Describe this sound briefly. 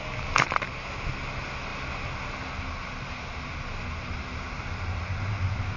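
Engine of a watercraft towing a tube, running under way, with the rush of its wake and wind on the microphone.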